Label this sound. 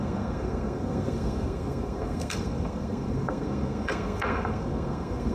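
handling noise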